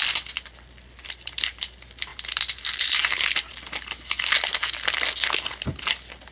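Wrapper of a 1992-93 Topps basketball card pack being torn open and crinkled by hand, in several short spells of crackling and sharp crinkles.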